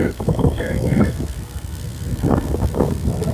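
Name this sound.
wind noise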